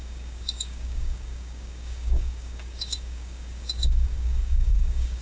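Computer mouse clicking in quick double clicks, about five times, over near silence, with a few dull low bumps, the loudest about two-thirds of the way through.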